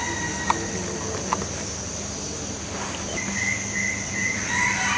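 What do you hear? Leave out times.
A rooster crowing.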